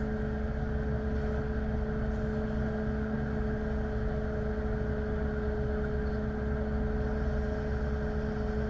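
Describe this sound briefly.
Steady engine drone of a jetliner pushback.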